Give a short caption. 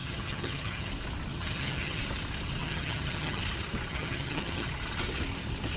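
Pakistan Railways HPU-20 diesel-electric locomotive's engine chugging, with the steady rumble and rattle of the train.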